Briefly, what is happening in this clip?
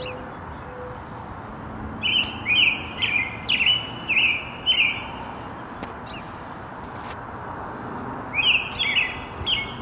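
Songbird singing.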